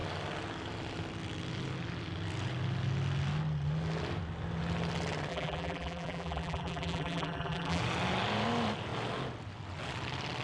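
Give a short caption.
Several full-size demolition derby cars' engines running together and revving hard, the pitch climbing and dropping again and again as the cars accelerate across the dirt arena.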